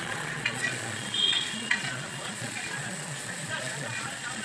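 Chowmein noodles and vegetables sizzling on a large flat griddle as they are stir-fried, with metal spatulas scraping and clinking against the griddle several times.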